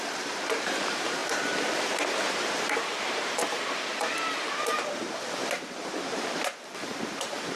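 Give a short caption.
Hatchet chopping into a block of wood by hand.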